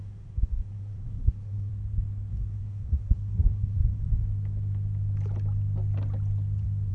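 Boat motor running with a steady low hum, with scattered low thumps in the first half.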